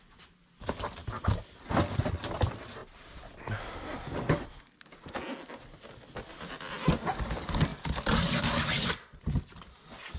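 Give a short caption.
Cardboard boxes of kitchenware being handled, shifted and opened: an irregular run of knocks, thuds and scrapes.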